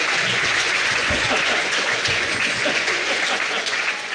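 Audience applause: dense, rapid clapping from a crowd that gradually dies down.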